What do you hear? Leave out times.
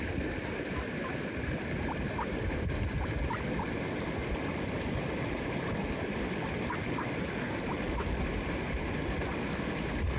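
Shallow river water rushing steadily over a riffle.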